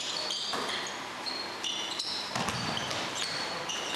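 Basketball bouncing and players' sneakers squeaking on a gym floor, with many short high squeaks one after another in a large echoing hall.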